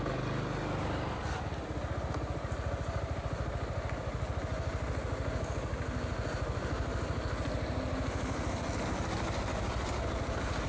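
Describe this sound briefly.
A vehicle's engine idling while stopped, with a steady, rapid pulsing beat.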